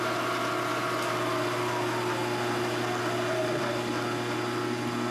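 Steady hum of a Phase-O-Matic phase converter powering a Bridgeport E-Z Trak CNC mill. Between about one and four seconds in, a motor whine from the mill slowly falls in pitch.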